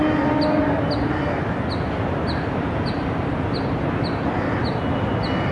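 Rumble of a train with an electric locomotive's horn sounding one steady chord that stops about one and a half seconds in, while a bird gives short high chirps about twice a second throughout.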